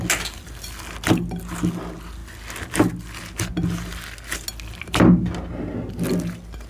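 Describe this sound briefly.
Hands mixing and stretching glossy slime loaded with glitter, sequins and plastic beads: a run of wet clicks, crackles and crunches.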